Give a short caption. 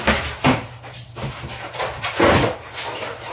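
Kitchen handling clatter.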